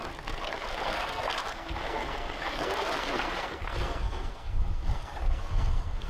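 Loch water washing and lapping on a stony shore, a steady crackly hiss. About four seconds in, gusts of wind start rumbling on the microphone.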